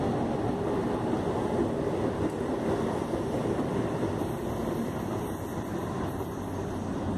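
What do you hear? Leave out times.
Stainless-steel CPTM electric commuter train running along the platform, with the steady noise of its wheels on the rails.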